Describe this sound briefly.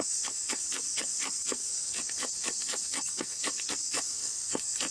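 Steady high-pitched drone of insects, crickets or cicadas, throughout.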